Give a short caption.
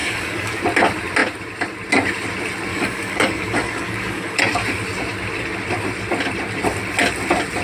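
Metal ladle scraping and clinking against a kadhai as eggplant bharta is mashed and stirred, over a steady low sizzle from the pan on a low flame.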